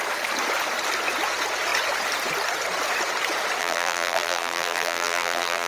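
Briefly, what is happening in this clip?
Steady aquarium water noise: the filter's water splashing and bubbling into the tank, a continuous rush with fine bubbly ticks.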